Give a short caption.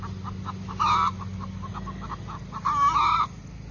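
Hens clucking and squawking in agitation.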